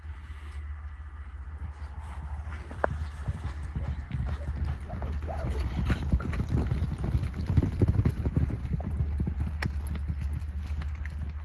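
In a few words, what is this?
horse hooves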